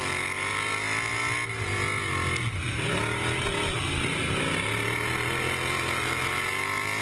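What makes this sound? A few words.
lawn mower engine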